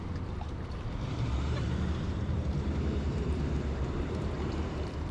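Water running steadily in a wishing-well fountain, with a low rumble underneath.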